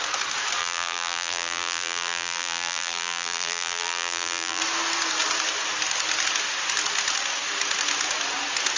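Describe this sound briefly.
Model trains of a JR East E257 series 2000/2500 and an E233 series 3000 running on plastic viaduct track: a steady hiss of wheels and motors with rapid, uneven clicking of wheels over the rail joints.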